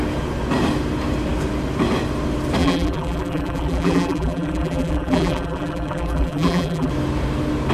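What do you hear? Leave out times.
Tosa Kuroshio Railway 9640 series diesel railcar running between stations.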